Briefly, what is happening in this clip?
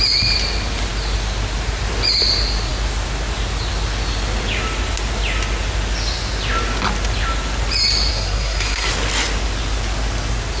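Forest ambience.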